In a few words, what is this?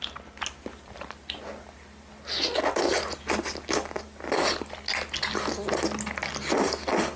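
eating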